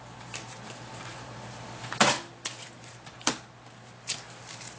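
Trading cards being handled and set down on a stack on a wooden desk: a few light taps and clicks, the sharpest about two seconds in, over a low steady hum.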